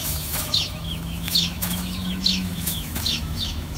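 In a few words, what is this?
bird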